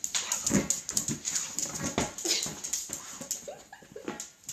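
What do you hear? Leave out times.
Small dog whining and yelping in irregular excited bursts, mixed with scattered knocks.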